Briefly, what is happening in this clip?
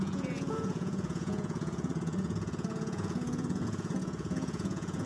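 Engine of a motorized outrigger fishing boat (bangka) running steadily at cruising speed, a loud, even drone.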